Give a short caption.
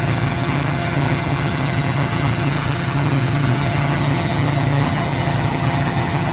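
Tracked stump grinder's engine running at a steady speed.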